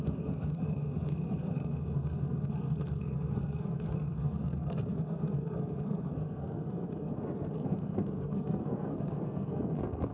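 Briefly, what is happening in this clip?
Steady wind and road noise picked up by a camera mounted on a moving road bike, with a few sharp clicks.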